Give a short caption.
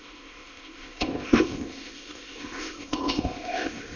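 Chicken pieces frying over high heat with onions and ginger-garlic paste in a metal pot, sizzling steadily while a metal spatula stirs and scrapes against the pot with clinks.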